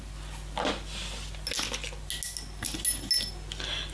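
A handful of separate small clicks and clinks as plastic pots and nail tools are handled on the desk, with the lid coming off a pot of clear builder gel. In the second half the clinks come closer together and a few ring briefly.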